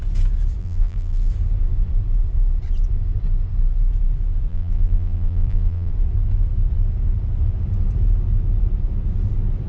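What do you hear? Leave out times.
Steady low rumble inside an Audi Q7's cabin while driving: road and drivetrain noise.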